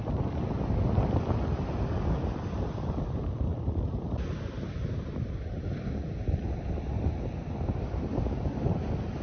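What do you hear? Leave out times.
Small ocean waves breaking and washing up a sand beach, with wind buffeting the microphone in a steady low rumble.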